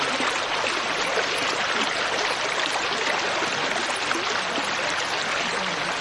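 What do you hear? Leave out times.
Shallow river running over rocks, a steady rushing hiss of flowing water.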